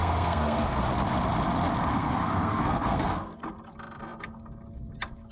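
270 micro sprint car's engine running loud at speed, a dense rasp with no clear note, which drops away about three seconds in. A few light clicks and knocks follow.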